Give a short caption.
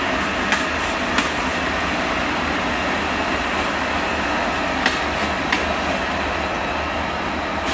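GWR Hitachi Intercity Express Train passing at low speed with a steady rumble of wheels on rail. Its wheels click in pairs, bogie after bogie, as they cross rail joints and pointwork.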